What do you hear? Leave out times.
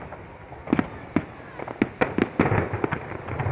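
Fireworks display: aerial shells bursting in a run of sharp bangs and crackles.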